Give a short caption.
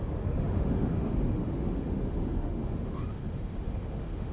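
Wind buffeting the microphone of a paraglider in flight.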